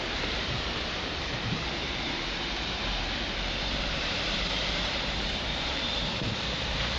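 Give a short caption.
Steady outdoor street noise of traffic and wind: an even noise with a low rumble underneath.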